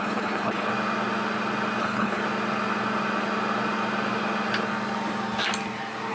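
Hot air rework station blowing with a steady, faint hiss and hum while reflowing solder under a phone CPU. A sharp click comes about five and a half seconds in, with a fainter one just before it.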